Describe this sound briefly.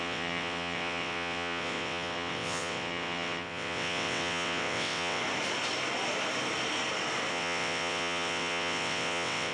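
Steady roar of a glassblowing hot shop's gas-fired glory holes and their burner blowers.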